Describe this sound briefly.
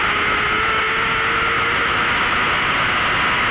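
Onboard sound of a 600cc racing motorcycle at speed: heavy, steady wind rush over the camera, with the engine running hard underneath, its pitch climbing and dropping as the rider accelerates, shifts and brakes.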